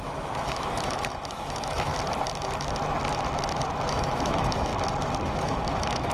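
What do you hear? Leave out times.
Steady rush of wind over a bike-mounted camera's microphone, mixed with tyre and road noise from a racing road bike at speed on asphalt, with many small rattling knocks from the frame and mount.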